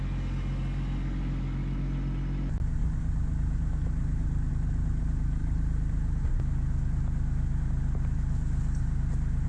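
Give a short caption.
Kubota LX2610 compact tractor's three-cylinder diesel engine running steadily at working revs while the root rake grapple digs at a stump.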